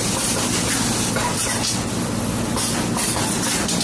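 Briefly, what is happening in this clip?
Automatic screw-counting pouch packing machine running: a steady low hum under repeated clicks and clatter, with short bursts of air hiss from its pneumatic sealing and cutting head.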